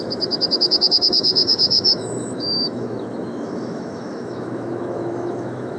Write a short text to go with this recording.
I went to check out this site as I had been told it had a good Nightjar population. I was greeted by a Marsh Harrier and a lovely male Yellowhammer. The recording also has a Skylark and Linnet in the background. Recorded on my Sony M10 placed directly in a parabolic reflector using the internal mics.